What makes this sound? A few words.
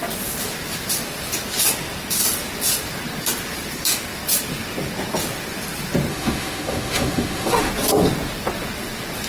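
knocks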